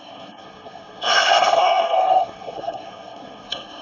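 A man sighs once, a breathy exhale lasting about a second, close to the microphone.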